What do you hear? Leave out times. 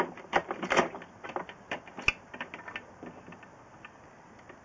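Irregular clicks and knocks, coming in bunches, as a drain camera's push cable and snare are worked back and forth in a toilet bowl.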